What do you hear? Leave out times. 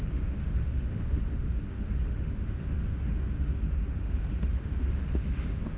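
Steady low rumble of an ES2G "Lastochka" electric train running along the line, heard from inside the car, with a few brief high clicks now and then.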